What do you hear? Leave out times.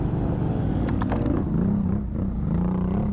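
ATV (quad bike) engines running steadily at low revs.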